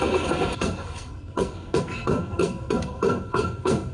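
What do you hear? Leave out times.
Hand turning tool cutting a large, rough wooden blank spinning on a wood lathe.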